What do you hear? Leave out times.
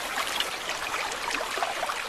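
A babbling stream: water running and trickling steadily over stones.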